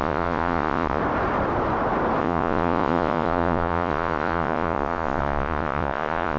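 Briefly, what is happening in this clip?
Loud, continuous rushing and churning of river water in a whitewater rapid, picked up close by an action camera.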